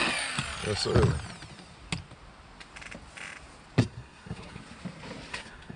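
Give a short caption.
Electric fillet knife running as it saws through tilapia fillets on a plastic cutting board.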